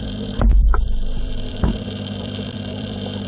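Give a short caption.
Steady electric hum of a submerged pond pump, heard underwater through a camera's waterproof housing.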